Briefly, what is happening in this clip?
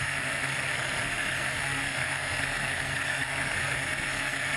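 Helicopter in steady cruising flight: the engine and rotor make a constant, loud drone that does not change.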